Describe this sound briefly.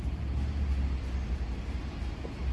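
Outdoor background noise dominated by a steady low rumble, with no distinct events.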